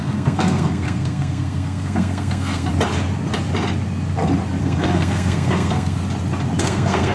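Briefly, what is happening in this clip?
LiuGong crawler excavator's diesel engine running steadily under load as the machine digs, with frequent short clanks and scrapes from the bucket and soil.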